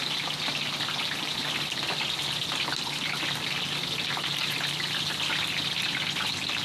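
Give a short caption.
Food frying in hot oil: a dense sizzle with crackles and a few sharp ticks.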